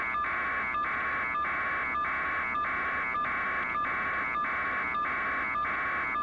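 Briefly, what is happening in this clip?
Helicopter turbine whine, steady and high-pitched.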